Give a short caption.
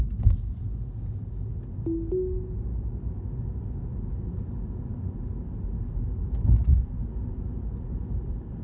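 Tyre and road noise inside an electric Tesla's cabin at expressway speed: a steady low rumble with a few thumps from the road surface.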